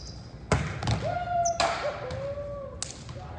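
Volleyball struck by hands about four times, sharp slaps ringing in a large gymnasium, the loudest about half a second in. Short squeals sound between the hits.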